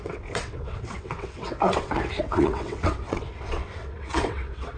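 Cardboard box and paper packaging rustling and scraping as a plastic bottle is worked out of it by hand, with a few sharp clicks and taps, the sharpest about four seconds in.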